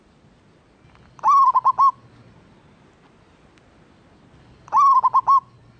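Zebra dove (perkutut) cooing twice, about three and a half seconds apart: each call is a held note followed by three quick short notes.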